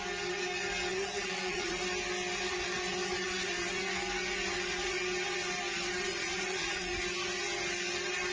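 Quadcopter drone's motors and propellers whirring steadily while it hovers, a constant multi-tone hum without change in pitch.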